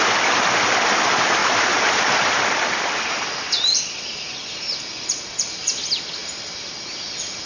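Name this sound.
stream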